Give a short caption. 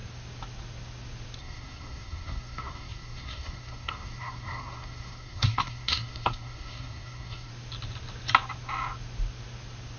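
Typing on a computer keyboard in short, irregular bursts of key clicks, with scattered single clicks between them.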